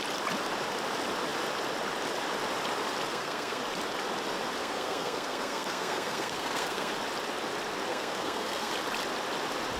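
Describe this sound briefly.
Fast river current rushing over rocks in a riffle, a steady rush of water; the river is running high after rain.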